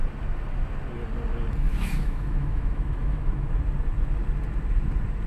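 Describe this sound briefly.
Steady rumble of a moving vehicle with road and wind noise.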